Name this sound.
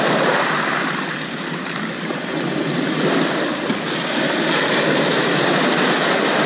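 waves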